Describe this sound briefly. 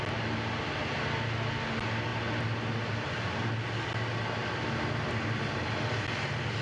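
Several Conrail diesel-electric freight locomotives running, a loud steady drone echoing from the tunnel as they come out at the head of a double-stack container train.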